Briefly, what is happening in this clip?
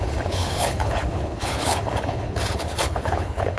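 Carving knife taking short thumb-push slicing cuts on the thin rim of an unseasoned green-wood cup.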